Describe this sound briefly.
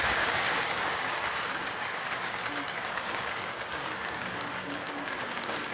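Lionel O-scale freight cars rolling past on FasTrack.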